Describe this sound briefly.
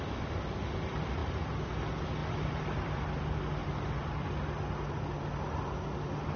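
Volvo FH truck driving on the road: a steady engine drone with tyre and road noise.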